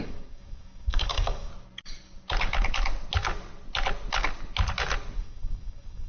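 Computer keyboard typing a web address: a few keystrokes about a second in, then a steady run of keystrokes until near the end.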